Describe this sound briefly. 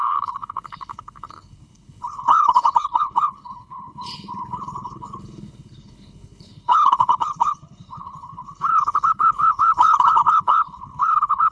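Zebra dove (perkutut) singing.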